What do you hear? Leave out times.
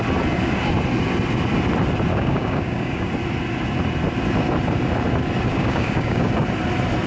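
A small vehicle running steadily along a road, heard from on board: a constant engine hum with road and wind noise.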